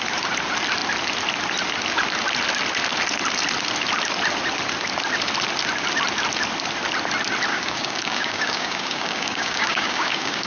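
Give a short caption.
Mallard hens dabbling in a rain puddle and wet mud: a continuous patter of many small wet clicks from their bills working the water.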